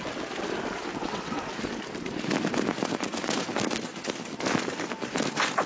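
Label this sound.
footsteps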